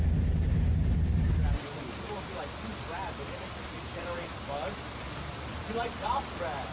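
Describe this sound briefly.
Loud, steady low rumble of a swollen, rushing flooded river.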